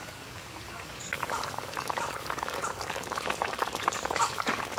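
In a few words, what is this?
boiling curry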